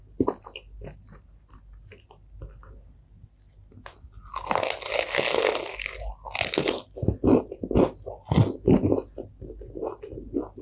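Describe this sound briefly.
Close-miked eating of a lettuce wrap with crispy pork and raw salad.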